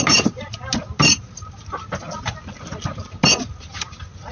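Large knife chopping pufferfish on a wooden chopping block: a quick run of blows at the start, then single chops about a second in and at about three and a half seconds, with a few lighter taps between.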